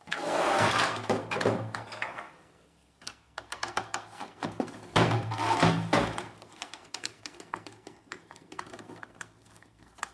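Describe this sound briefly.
Screwdriver turning out screws from the plastic control-panel housing of a Brother laser multifunction printer: runs of quick clicks and creaks as the screws turn, broken by a few short, denser bursts of handling noise.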